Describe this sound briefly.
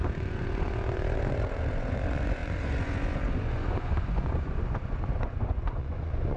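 Wind rumbling hard on a GoPro Session 5's microphone while riding a Peugeot Métropolis three-wheeled scooter at road speed. Under the wind, its 400 cc single-cylinder engine and the motorcycles riding with it can be heard, their engine note rising and falling at times.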